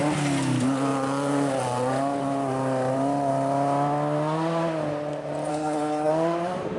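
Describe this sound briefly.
Rally cars going through a gravel stage one after another, each engine revving hard and dropping through gear changes as it passes.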